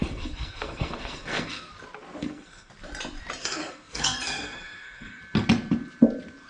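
Metal foundry tools clinking and scraping against a steel pot. About four seconds in, one strike rings on, and a few dull knocks follow.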